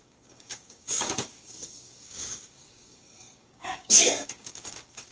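Paper and cardboard packaging rustling and tearing as a present is unwrapped, in a few short bursts, the loudest about four seconds in.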